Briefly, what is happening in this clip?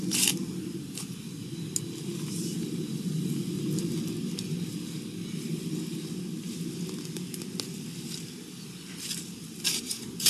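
A spade digging into garden soil and a geranium being pulled up.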